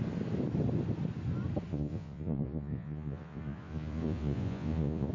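Wind buffeting the phone's microphone in uneven gusts, over the wash of small waves on the beach.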